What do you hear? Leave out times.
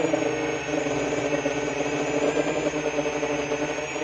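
Motors and propellers of a 10-inch freestyle FPV quadcopter whirring in flight. It is a steady, high whine whose pitch wavers up and down slightly as the throttle changes.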